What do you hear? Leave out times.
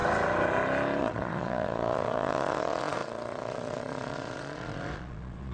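Modified performance cars accelerating hard one after another, each engine revving up steeply and dropping sharply at every gear change.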